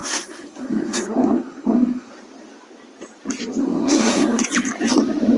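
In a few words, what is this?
wind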